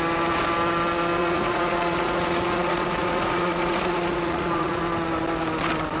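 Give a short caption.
Derbi Senda DRD 50 cc two-stroke single with a Turbokit sport exhaust, running at steady high revs.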